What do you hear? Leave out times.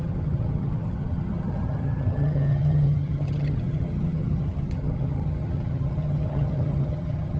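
Porsche Taycan electric car driving, heard inside the cabin: a steady low road and tyre rumble with a rising whine that climbs again and again as the car accelerates.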